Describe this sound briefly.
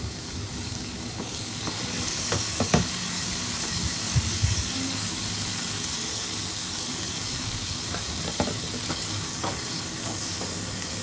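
Onion-tomato masala sizzling in oil in a nonstick frying pan, a steady hiss. A spatula stirs it, with short scrapes and taps against the pan throughout.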